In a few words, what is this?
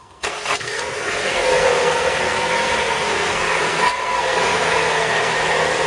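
car engine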